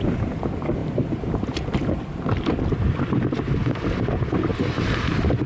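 Wind buffeting the microphone in uneven gusts, with small waves slapping against the side of an inflatable boat.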